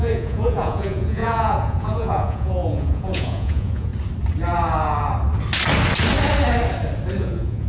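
Kendo strikes: two sharp cracks of bamboo shinai on armour and stamping feet on the wooden floor, about a third of a second apart near five and a half seconds in, echoing in a large hall. Shouted voices of the kendoka sound around them.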